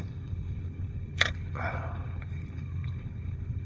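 Steady low rumble of wind buffeting the microphone out on open water, with one sharp click about one and a half seconds in and a short soft rush of noise just after.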